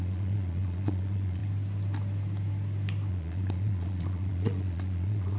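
A steady low hum throughout, with a few faint clicks and taps of a spatula against a glass bowl as thick cake batter is folded.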